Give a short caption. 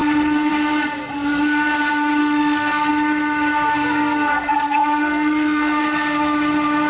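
A steam locomotive whistle with several tones sounds loud and long.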